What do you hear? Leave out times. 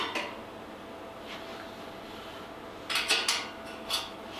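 Metal clinks and knocks on a stainless steel frame as it is worked on by hand.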